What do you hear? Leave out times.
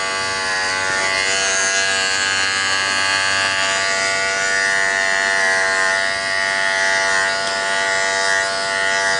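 Wahl Bravura cordless pet clipper buzzing steadily as it shears a Maltese's body coat short.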